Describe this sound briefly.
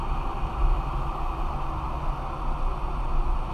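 Steady road and engine noise of a moving car, heard from inside the cabin: a low rumble under an even hiss.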